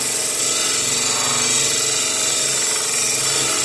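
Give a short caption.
Wood lathe spinning a snakewood bowl while a hand-held turning tool cuts into it, scraping with many small ticks.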